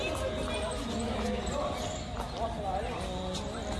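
Outdoor ambience of a busy monument courtyard: background voices of other visitors, with repeated short taps of footsteps on the stone paving.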